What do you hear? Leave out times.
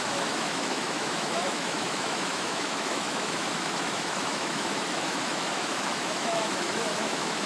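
Shallow river water rushing steadily over its bed.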